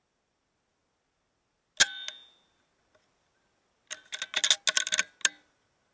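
A single sharp air-rifle shot with a short metallic ring, about one and a half seconds in, then a quick rattle of a dozen or so metallic clicks and pings that ring with the same tone as the shot, over a second and a half.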